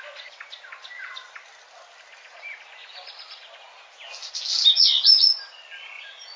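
Birds chirping: many short, high calls, with a louder run of calls about four and a half seconds in.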